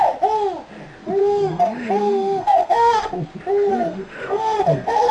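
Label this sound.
baby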